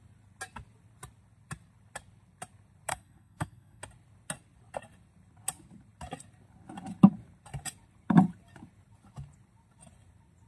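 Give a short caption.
Sharp metal taps at a small drilling rig's bore hole, from workers striking with a steel bar and hand tools.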